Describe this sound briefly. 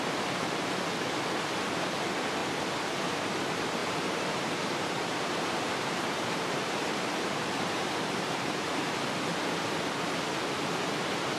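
Rushing river water: a steady, even roar of flowing water with no change.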